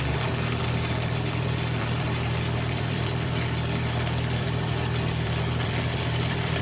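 An engine idling steadily, a low even rumble under a loud hiss, cutting off abruptly near the end.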